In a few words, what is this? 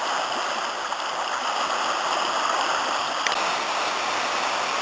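river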